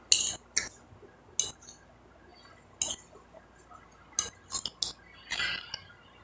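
A metal spoon clinking and scraping against a glass plate as food is scooped up: a scatter of short, sharp clinks at irregular intervals, the loudest about half a second in.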